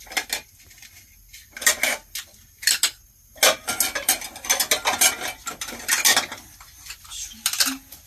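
Irregular knocks and clatter of hard objects being handled, a few scattered strokes at first, then a dense run of them through the middle.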